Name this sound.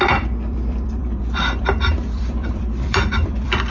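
cutlery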